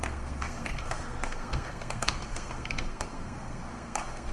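Computer keyboard and mouse clicking, irregular short taps several times a second, over a low steady hum.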